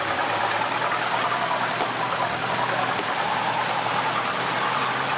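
Boat engine running steadily under way, with water rushing and churning along the hull.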